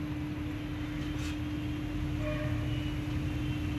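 Hot oil sizzling around mustard and cumin seeds in a non-stick pan, a steady hiss with a single pop about one and a half seconds in, over a constant low hum.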